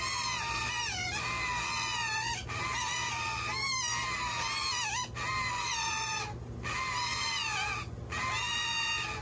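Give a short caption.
Indian ringneck parakeet chicks begging for food during hand-feeding.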